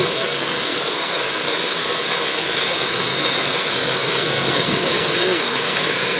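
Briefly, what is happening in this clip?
Steady jet-turbine whine with a high, even tone from an RAF Lockheed L-1011 TriStar as a tug tows it slowly along the taxiway.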